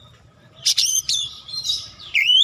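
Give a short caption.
Oriental magpie-robin (kacer) singing.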